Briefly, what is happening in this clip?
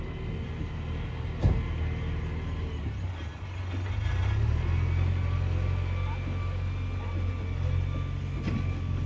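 Heavy diesel engine running, revving up and easing off a few times.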